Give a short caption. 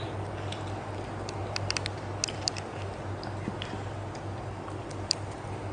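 Rabbit nibbling leafy green stems: clusters of small crisp clicks and crunches, over a steady low hum.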